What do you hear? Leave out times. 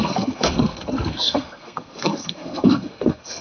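Small fishing boat riding at anchor: irregular slaps and knocks of water against the hull, mixed with handling noise as tackle is worked at the gunwale.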